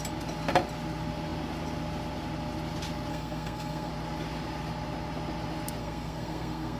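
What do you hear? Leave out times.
Steady machine hum with a constant tone, with a few faint short clicks.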